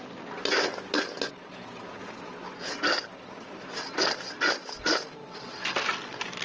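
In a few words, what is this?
deep fryer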